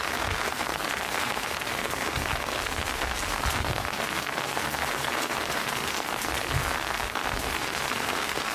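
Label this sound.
rain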